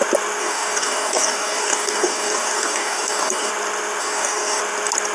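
Computer keyboard keystrokes and mouse clicks, a quick run of taps at the start and then single clicks every second or so, over a steady faint hiss.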